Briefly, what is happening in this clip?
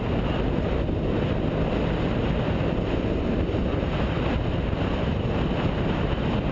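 BMW F650GS motorcycle under way: steady wind rush over the camera microphone, with the engine running underneath.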